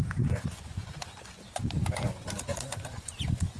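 Machete blade cutting and knocking against a thin plastic water bottle: a run of irregular knocks and clicks, quieter for a moment about a second in.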